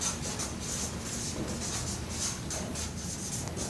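Marker writing on a paper flip chart: a quick run of short strokes as words are written out, over a low room hum.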